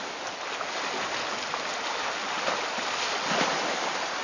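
Steady wash of small waves and water lapping on a lake, a continuous even hiss with faint splashy crackles.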